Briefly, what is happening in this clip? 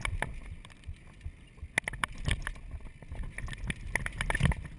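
Mountain bike riding fast down a rough dirt singletrack: a continuous low rumble of tyres on dirt with frequent sharp rattles and knocks from the bike over bumps.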